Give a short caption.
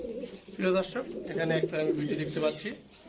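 Several domestic fancy pigeons cooing together in a small room full of cages.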